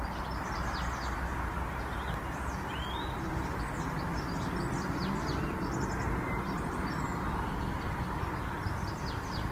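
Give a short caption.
Small birds chirping repeatedly in short, high, falling notes over a faint, steady low background noise.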